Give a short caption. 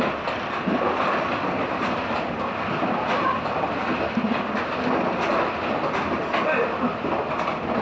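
Coaster-style ride car running along its rails through a tunnel: a steady running noise with scattered clicks from the track.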